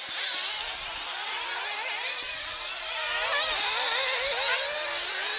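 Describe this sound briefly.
Several 1/8-scale nitro off-road buggy engines racing, a high buzzing whine that keeps rising and falling in pitch as the cars accelerate and back off around the track.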